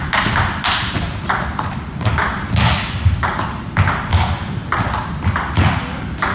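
Table tennis rally: a celluloid-type ping-pong ball clicking off the bats and bouncing on the table in a steady quick run of sharp ticks, several a second.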